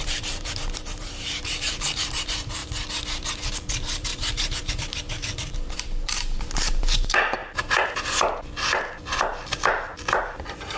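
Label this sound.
vegetable peeler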